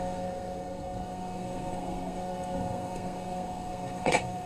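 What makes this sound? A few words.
appliance hum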